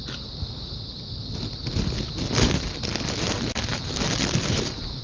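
Crinkly packaging rustling and crumpling in the hands for about three seconds, starting about two seconds in, while batteries are being fitted.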